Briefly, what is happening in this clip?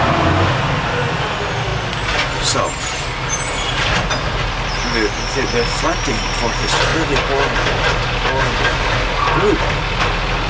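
Loud, steady rumble and hiss of vehicle noise, with a man's voice partly buried under it.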